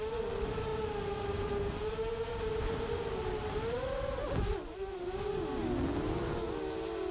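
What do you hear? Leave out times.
FPV freestyle quadcopter's four brushless motors and propellers whining. The pitch swoops up and down constantly with the throttle through rolls and dives, over a rushing noise.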